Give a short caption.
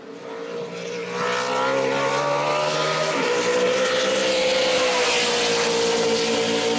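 NASCAR Camping World Truck Series race trucks' V8 engines passing at full throttle, one after another, as they power out of a corner. Each engine note rises in pitch as the truck accelerates, swells as it goes by and fades away.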